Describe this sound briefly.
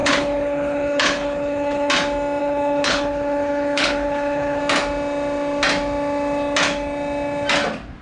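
Bishamon two-post car lift raising a car.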